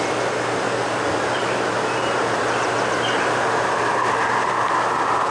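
Steady outdoor background hiss; from about three and a half seconds in, the noise of a passing vehicle grows louder. A few faint high chirps sound in the middle, and there is a single click near the end.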